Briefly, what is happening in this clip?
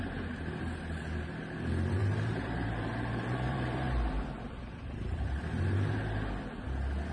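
Terex TA1EH high-tip dumper's engine running while its hydraulics bring the raised skip down.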